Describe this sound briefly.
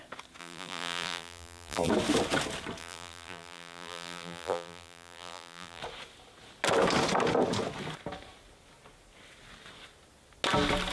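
Dry dead branches and sticks snapping and cracking.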